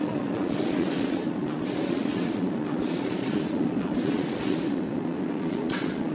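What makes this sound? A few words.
spray gun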